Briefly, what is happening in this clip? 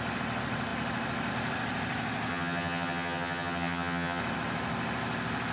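A backhoe's engine running steadily while the machine is worked.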